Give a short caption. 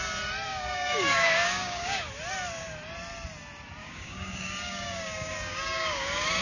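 Brushless motors of a 5-inch FPV quadcopter whining, the pitch rising and falling continuously with throttle as it swoops around.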